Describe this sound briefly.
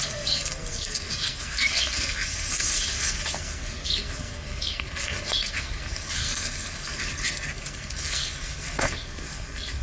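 Kittens moving about a cardboard box: a steady rustle of scratching and pattering on the cardboard.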